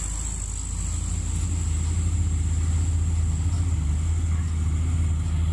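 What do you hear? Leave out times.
Diesel dump trucks passing close by.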